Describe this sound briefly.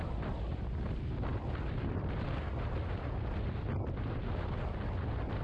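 Wind buffeting the microphone of a scooter riding at road speed: a steady, even low roar that masks any engine note.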